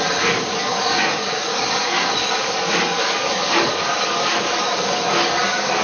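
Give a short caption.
Steam locomotive 35018 British India Line, a rebuilt Bulleid Merchant Navy class Pacific, hissing steadily with steam.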